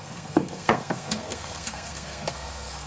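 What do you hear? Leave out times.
Handling clatter on a worktable: a handful of sharp knocks as a number plate blank is laid down and a steel ruler set on it, over a low steady hum.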